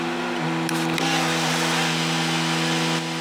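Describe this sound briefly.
Steady mechanical hum made of several fixed tones, heard inside a stopped vehicle's cab.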